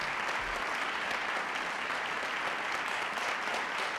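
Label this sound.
audience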